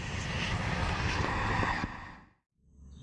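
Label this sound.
water splash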